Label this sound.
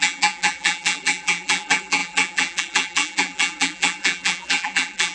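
arc welding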